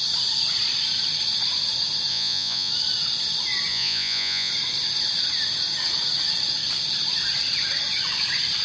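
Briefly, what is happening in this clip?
Nature ambience: a steady high insect drone with scattered short bird chirps.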